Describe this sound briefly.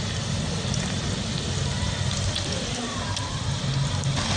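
Chicken rolls shallow-frying in a little oil in a pan.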